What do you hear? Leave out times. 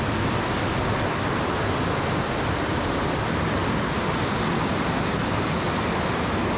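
Loud, steady rush of whitewater: river rapids pouring over rocks.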